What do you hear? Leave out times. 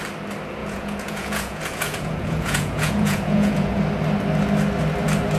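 Plastic 3x3 Rubik's cube being turned during a solve: an irregular run of quick clicks and clacks as the layers turn, over a steady low hum.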